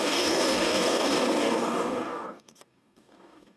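An 18-volt cordless drill motor spinning a cardboard minigun's barrel cluster through a small wheel and elastic-band drive, running in one burst of about two and a half seconds and then stopping. A thin high whine rides on the whirr for the first second. The band drive lacks grip, and the builder says it needs more elastic bands.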